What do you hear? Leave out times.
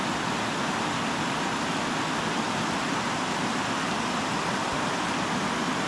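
Waterfall.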